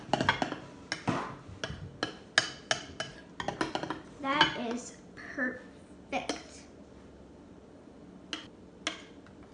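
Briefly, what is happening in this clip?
Metal spoon clinking and scraping against a small ceramic bowl while stirring food colouring into cake batter: a quick, irregular run of light clinks.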